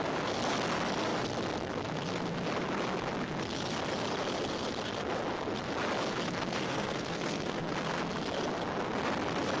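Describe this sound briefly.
Wind buffeting the microphone and skis hissing and scraping over packed snow during a fast downhill ski run.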